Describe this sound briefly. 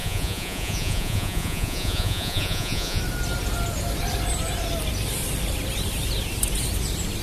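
Songbirds singing in a dawn chorus: many short, high chirps and trills scattered throughout, over a steady low background noise.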